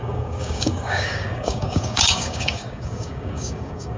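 Rustling and handling noises with a few light ticks and one sharp click about two seconds in, over a low steady hum.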